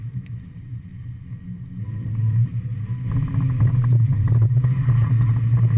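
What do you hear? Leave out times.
Mazda MX-5 Miata's stock 1.6-litre four-cylinder engine driven hard while drifting, its note rising and falling with the throttle.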